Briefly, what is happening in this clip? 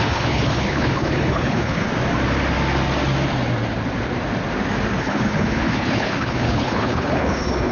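Busy street traffic, with a Routemaster double-decker bus's diesel engine running close by.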